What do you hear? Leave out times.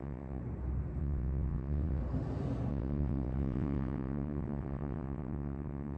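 Steady outdoor traffic rumble.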